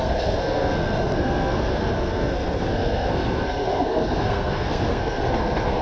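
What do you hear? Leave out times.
Passenger railway carriage running along the track, a steady loud rumble of the wheels on the rails with some clickety-clack.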